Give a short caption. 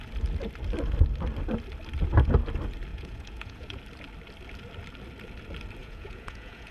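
Muffled underwater sound from a camera in a waterproof housing: a steady hiss with irregular low rumbling surges of water movement and bubbling.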